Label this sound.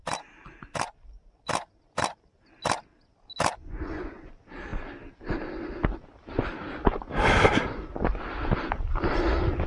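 footsteps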